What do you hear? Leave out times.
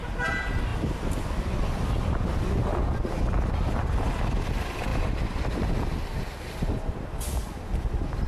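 Wind buffeting the microphone over the noise of street traffic.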